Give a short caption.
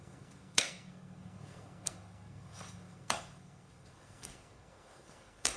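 A house cat playing on a tile floor among toys and a cardboard scratcher gives scattered light clicks and taps.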